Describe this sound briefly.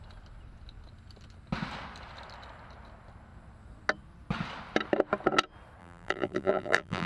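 Sharp 12-gauge shotgun reports on the skeet field.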